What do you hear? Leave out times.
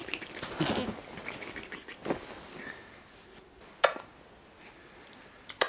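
Kisses on a baby.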